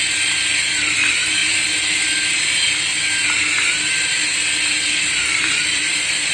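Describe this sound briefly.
Small toy RC helicopter's electric motors whining steadily, with a buzz from the coaxial rotors over a loud high hiss.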